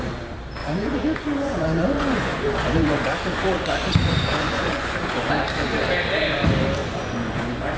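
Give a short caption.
Table tennis balls clicking off paddles and tables from several tables in play at once, scattered ticks over indistinct chatter of players.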